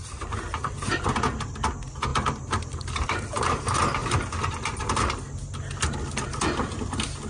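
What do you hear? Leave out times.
A two-in-one screwdriver working the wire terminals in an air-conditioner condenser's control panel: irregular small metal clicks and scrapes, with a low steady hum underneath.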